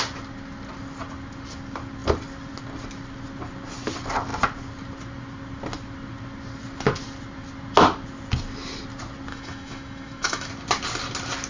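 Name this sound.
card pack wrapper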